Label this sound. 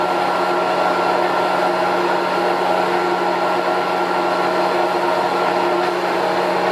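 industrial mixer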